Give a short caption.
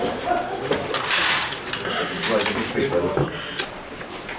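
Low, indistinct voices with a rustle.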